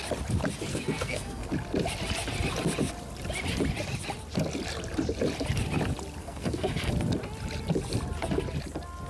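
Water slapping and splashing irregularly against the hull of a fishing kayak as a hooked fish tows it along at speed.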